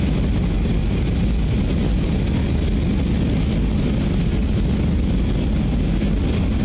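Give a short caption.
Loud, steady cabin noise of a Boeing 737-800 landing, heard at a window seat over the wing: the CFM56-7B turbofan engines and rushing air rumble as the jet comes down over the runway, touches down and rolls along it.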